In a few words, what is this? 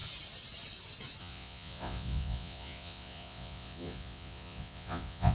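hiss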